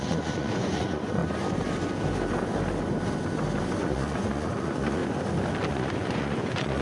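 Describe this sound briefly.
Wind rushing over the microphone of a phone carried on a moving motorcycle, mixed with steady road, tyre and engine noise on a wet road.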